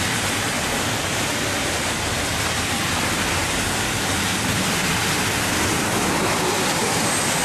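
Steady rush of heavy rain and car tyres hissing on a wet street, growing a little louder from about six seconds in as a truck passes close by.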